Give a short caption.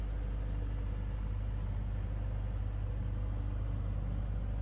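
Isuzu IP25 25 kVA silent-canopy generator set running steadily, its JE493DBE in-line four-cylinder diesel engine giving a deep, even drone.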